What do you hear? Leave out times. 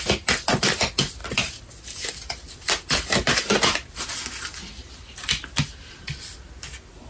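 A tarot deck shuffled by hand.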